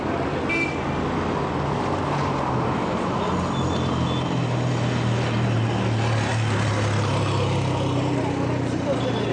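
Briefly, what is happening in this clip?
Street traffic with the engine of a three-wheeled auto-rickshaw running close by.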